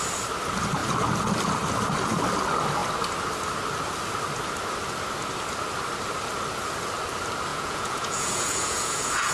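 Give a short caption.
Scuba diver breathing through a regulator underwater, over a steady background hiss.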